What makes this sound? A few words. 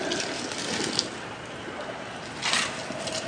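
egg crate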